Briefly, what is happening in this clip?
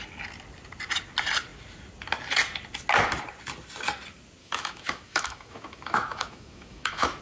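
Small cosmetic packaging handled close by: irregular clicks and taps of cardboard and plastic.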